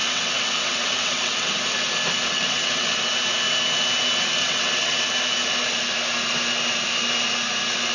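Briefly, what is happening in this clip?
Countertop food processor motor running steadily at full speed, its blade chopping soap noodles into powder for homemade laundry detergent.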